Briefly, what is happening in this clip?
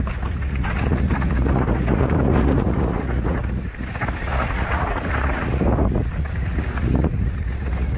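Wind rushing and buffeting over the microphone of a rider-mounted camera on a fast mountain-bike descent, with irregular rattles and knocks of the bike running over a dry dirt and rock trail.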